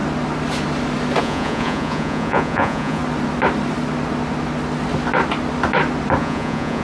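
Large knife cutting through a slab of brownies on a wooden cutting board: about eight sharp clicks and taps, several in quick pairs, as the blade cracks the crinkly top and presses down through it.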